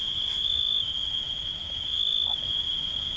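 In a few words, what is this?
cicada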